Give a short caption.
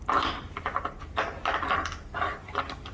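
A husky working a wooden treat puzzle with its nose: irregular clacks and knocks of wooden pegs and sliding pieces being pushed and lifted, coming in clusters with short pauses between.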